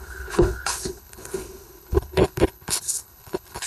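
Cardboard album packaging and photocards being handled on a table: a sharp tap a little over half a second in, then a few faint taps and rustles.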